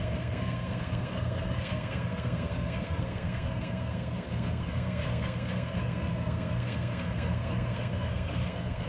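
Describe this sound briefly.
Kincaid 8-XP plot combine running steadily as it harvests a cereal plot: a steady engine drone with a faint steady whine from the machine above it.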